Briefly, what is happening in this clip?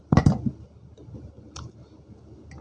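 Close-miked crunching of a person biting through a dry slab of multani mitti (fuller's earth clay).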